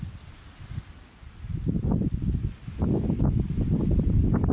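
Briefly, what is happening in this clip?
Strong wind buffeting the microphone in gusts, a low rumbling roar.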